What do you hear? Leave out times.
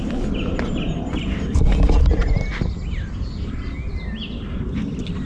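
Footsteps walking along an outdoor path under a steady low rumble on the microphone.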